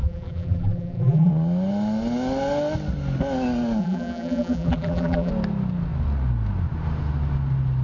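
BMW M Roadster's straight-six engine pulling hard under full throttle. The revs climb for about two seconds, drop quickly at an upshift, then the engine eases off and falls back to a steady low running pitch, with wind noise in the open cockpit.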